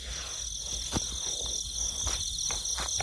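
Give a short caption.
Night chorus of crickets and other insects: a fast pulsing high trill over a steadier lower buzz, without a break.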